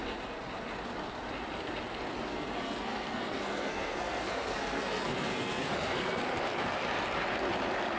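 Bachmann OO gauge Caledonian Railway 812 class model locomotive and its coaches running along model track, a steady mechanical rumble of motor and wheels that grows louder as the train approaches and passes, with faint clicks near the end.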